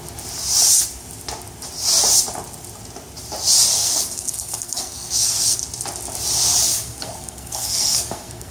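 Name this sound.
broom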